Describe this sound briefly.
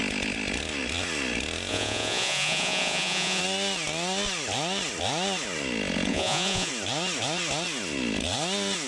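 Two-stroke chainsaw running at full throttle while cutting into a standing tree's trunk.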